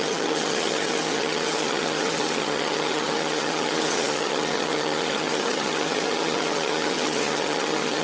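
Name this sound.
spray gun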